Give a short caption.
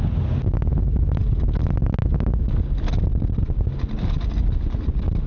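A vehicle engine running steadily under way, with wind buffeting the microphone in gusts.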